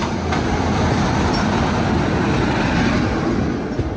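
Steady rushing rumble of a moving passenger train heard at an open coach door as it runs close alongside another train, swelling through the middle and easing near the end.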